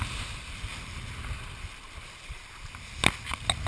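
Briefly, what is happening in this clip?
Kiteboard skimming fast across choppy water: steady hissing spray with wind rumbling on the camera's microphone, and a few sharp slaps as the board hits chop.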